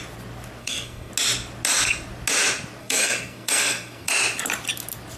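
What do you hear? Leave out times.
Hammer striking a steel chisel wedged under the ball bearing on a BMW K1200RS final drive ring gear.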